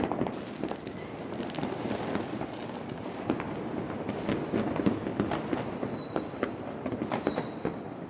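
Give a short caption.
Many fireworks and firecrackers going off at once: a continuous rumble of overlapping bangs with sharp cracks.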